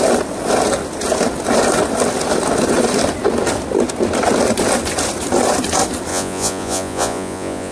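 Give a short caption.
Steady rush of flowing water.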